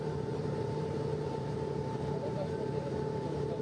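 Mercedes-Benz O405N city bus heard from inside the passenger cabin while under way: its Mercedes OM447h diesel engine and ZF 5HP-500 five-speed automatic gearbox running steadily, a low drone with a steady high whine over it.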